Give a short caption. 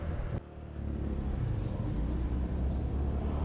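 Motorcycle engine running under way while being ridden.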